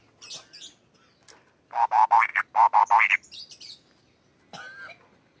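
A caged cucak kopi singing: two loud phrases of fast repeated notes in the middle, with softer, higher chirps before and after.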